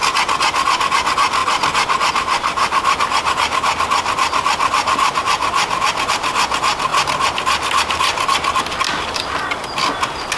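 Gerber Freescape folding bow saw with a 12-inch blade, cutting through a branch about three inches thick in quick, even push-and-pull strokes. The strokes stop about eight and a half seconds in as the blade gets through, followed by a few small clicks.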